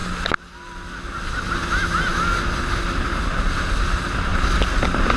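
Jet ski engine running under throttle at speed, with water splashing off the hull and wind buffeting the microphone. About half a second in there is a sharp click and the sound drops off suddenly, then builds back up to a loud, steady run.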